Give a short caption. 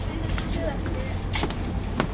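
Outdoor night ambience.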